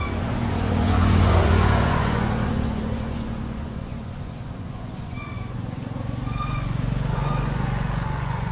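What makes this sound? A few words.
motorbike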